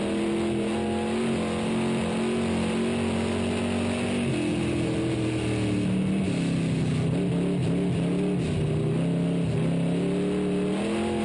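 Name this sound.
race car engine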